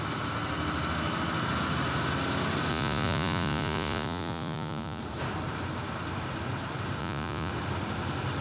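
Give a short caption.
Bus engine and road noise heard from inside the front cabin, running steadily at highway speed.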